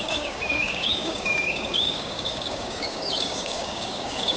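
Small songbirds singing in woodland: a quick run of falling chirps at the start, then high thin whistled notes held at a few steady pitches, over a faint background of forest air.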